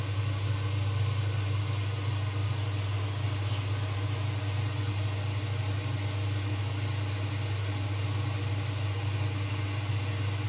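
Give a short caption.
Fish heads sizzling in hot oil in a wok, over a steady low hum.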